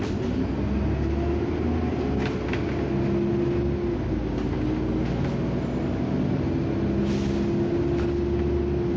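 Volvo Olympian double-decker bus's diesel engine running under way, heard from on board, its note rising and levelling off several times as the bus pulls along. Short clicks and rattles come now and then.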